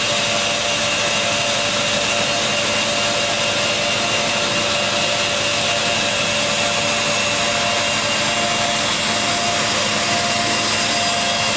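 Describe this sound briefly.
WEINIG Profimat 22N four-sided planer-moulder running steadily, a constant machine noise with a few held tones over an even hiss.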